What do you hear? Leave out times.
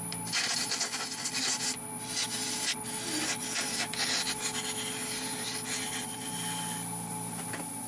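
Wood lathe running, its motor giving a low steady hum, while a turning tool scrapes and cuts the spinning workpiece. A few scrapes and knocks follow.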